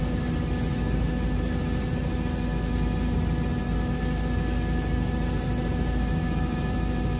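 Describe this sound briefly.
Robinson R66 turbine helicopter in cruise flight, heard from inside the cabin: a loud, steady rotor and engine drone with a low rumble, several steady held tones above it and a hiss over the top.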